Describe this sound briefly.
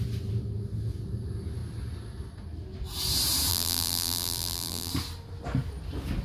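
Regional passenger train running, heard from inside: a steady low rumble.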